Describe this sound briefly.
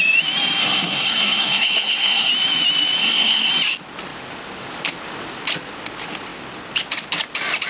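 A power drill bores a plug-weld hole through a steel tube axle.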